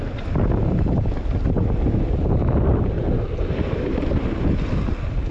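Steady rush of wind buffeting the microphone of a mountain bike riding downhill, with rolling trail noise underneath.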